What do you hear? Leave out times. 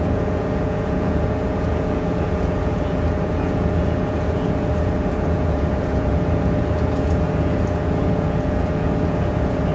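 Volvo Citybus double-decker on the move, its engine and drivetrain running steadily: a constant low drone with a steady whine over it, heard from inside the upper deck.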